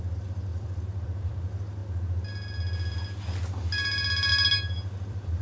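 Mobile phone ringtone signalling an incoming call: short bursts of a bright, warbling multi-tone ring, starting about two seconds in and repeating after a short gap, over a steady low hum.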